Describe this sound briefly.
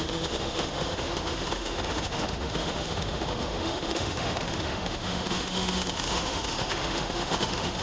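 Kawasaki ZX-6R 636 sportbike's inline-four engine running under way at fairly steady revs.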